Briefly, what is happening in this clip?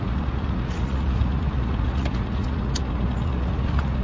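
Steady low rumble.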